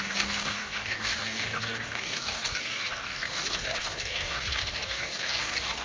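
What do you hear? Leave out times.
Water trickling and splashing onto a hot iron bread griddle as it is wetted and wiped down by hand.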